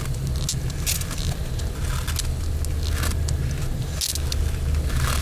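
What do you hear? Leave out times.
Scattered scrapes, rustles and sharp clicks from eastern blue-tongued skinks' clawed feet and scaly bodies moving against the camera and grass, over a low steady rumble.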